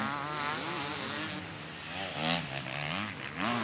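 250cc motocross bike engines revving hard on the track, pitch climbing and falling with throttle and gear changes, with a sharp rise in revs about two and a half seconds in.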